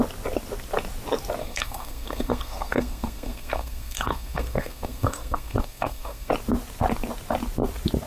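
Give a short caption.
Close-up chewing and biting of cream puffs topped with whipped cream, Nutella and chocolate chips: a steady run of short mouth clicks and smacks, with some light crunching.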